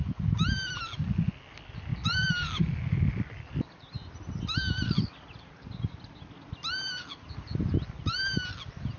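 A bird calling overhead: five short calls, each rising then falling in pitch, repeated about every two seconds over a low rumbling noise. The bird is calling at walkers disturbing it in nesting season.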